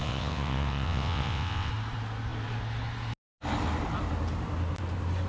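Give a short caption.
A vehicle engine running steadily with a low hum as cars drive slowly past.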